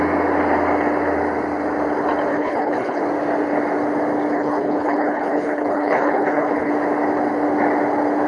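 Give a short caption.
A Piper PA-28 Cherokee's single piston engine and propeller at takeoff power, heard from a distance as a steady drone with a constant hum running through it.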